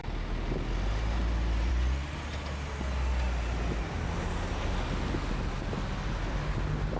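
Diesel engine of a Caterpillar 966H wheel loader, a Cat C11, running under load as the loader drives close past: a steady low drone that eases off slightly about two seconds in.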